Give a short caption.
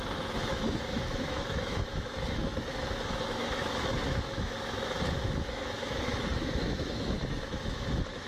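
2002 BMW F 650 GS Dakar's single-cylinder engine running steadily at low speed on a rough dirt trail, with irregular knocks and rattles from the bike going over the bumps.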